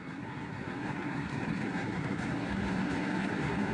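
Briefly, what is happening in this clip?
Kubota DC-70 Plus rice combine harvester running as it cuts and threshes rice: a steady diesel engine hum over a broad mechanical noise from the harvesting machinery.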